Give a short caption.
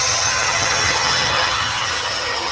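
Blade 200 SRX electric RC helicopter in flight: a steady high whine from its motor and spinning rotors.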